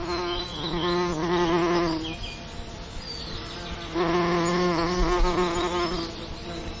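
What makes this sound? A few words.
bee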